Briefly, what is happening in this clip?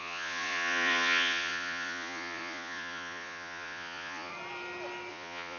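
Electric motor and propeller of a scratch-built radio-controlled model airplane whining in flight.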